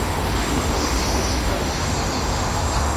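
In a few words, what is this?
bird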